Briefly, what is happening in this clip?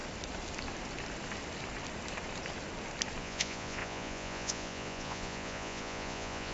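Steady rain falling in a forest: an even hiss with scattered single drops ticking.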